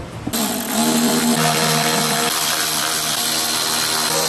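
A power tool's electric motor running steadily with a whining hum, starting abruptly about half a second in.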